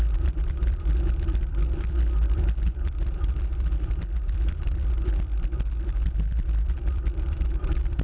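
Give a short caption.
Steady wind rumble and road vibration on a handlebar-mounted camera as a road bike climbs a paved road.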